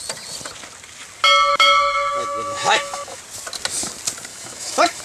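A single bell-like ring of several tones starts suddenly about one and a half seconds in and fades out over the next second and a half. Two short, sharp sounds come later and are the loudest moments.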